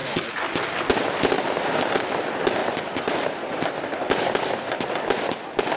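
Zeus Avenger firework barrage firing: a dense crackle with sharp cracks about three or four times a second, starting suddenly.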